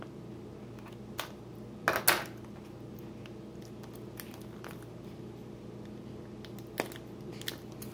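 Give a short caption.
Scissors snipping and plastic wrap crinkling and tearing as a wrapped plastic toy egg is cut open and unwrapped, in scattered sharp snips and clicks. A steady low hum runs underneath.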